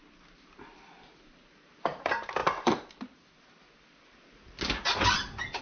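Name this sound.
baking sheet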